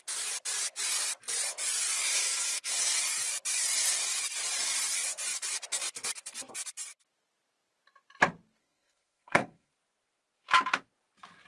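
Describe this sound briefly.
Spray coating hissing onto a carbon fiber wing in long steady stretches, cut off briefly again and again.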